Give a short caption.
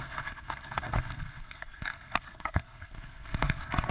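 Mountain bike rolling fast over a dirt trail: steady tyre and rushing noise, thick with knocks and rattles as the bike hits bumps.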